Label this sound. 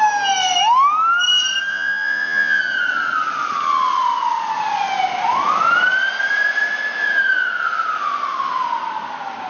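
siren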